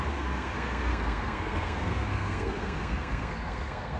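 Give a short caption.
Road traffic noise.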